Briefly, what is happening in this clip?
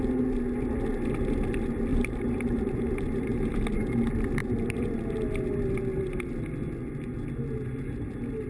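Xiaomi M365 Pro electric scooter riding over pavement.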